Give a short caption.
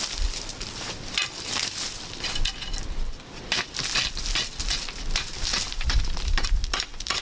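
Hand digging in gravelly red earth: a tool scraping and striking into soil and loose stones, giving runs of quick crackling hits and trickling gravel.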